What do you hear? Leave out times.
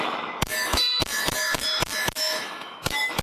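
Glock 45 9mm pistol fired in three quick strings of about fourteen shots, with a metallic ring hanging after the shots. The pistol cycles each round without a stoppage while fed from a standard Glock magazine.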